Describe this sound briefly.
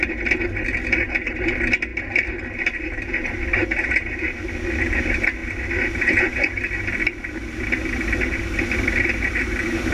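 Onboard engine noise of a vehicle driving steadily along a dirt and gravel track, the engine holding an even speed over a steady low rumble.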